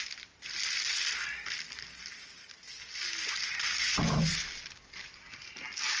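A black plastic bag wrapped around a cardboard box is cut and pulled off, the plastic rustling and crinkling in bursts. A dull thump a little over four seconds in as the box is handled.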